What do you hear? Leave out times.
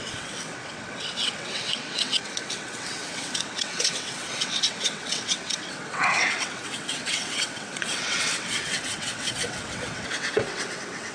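Stone knife blade scraping and shaving a wooden stick in runs of quick, short strokes, with pauses between the runs.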